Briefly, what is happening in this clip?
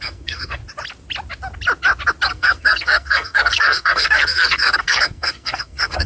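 Chukar partridges calling.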